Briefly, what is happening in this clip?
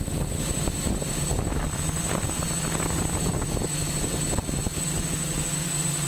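TX8 octocopter's eight 880 kV 3DR brushless motors spinning 10x4.7 APC slow-fly propellers, a steady multi-rotor hum with a thin high whine above it, heard from the onboard camera.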